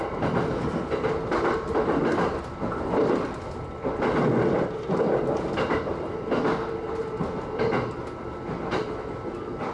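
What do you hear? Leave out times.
E129 series electric multiple unit running at speed between stations.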